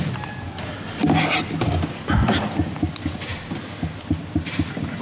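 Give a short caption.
Irregular soft knocks and clicks of a laptop and microphone being handled at a lectern.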